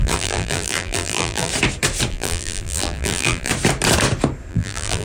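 A tarot deck being shuffled by hand: a quick, uneven run of card flicks and taps, several a second, that dies away about four and a half seconds in.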